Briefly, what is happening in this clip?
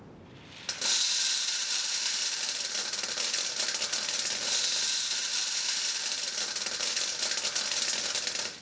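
Unpopped popcorn kernels poured into a metal pot.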